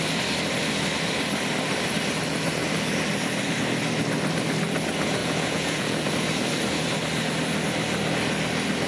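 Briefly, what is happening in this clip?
Bell UH-1H Iroquois (Huey) helicopter running steadily on the ground, its turbine engine and two-bladed main rotor turning with the tail rotor spinning.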